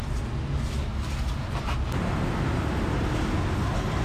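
Street traffic noise: a steady rumble of passing cars and motorbikes.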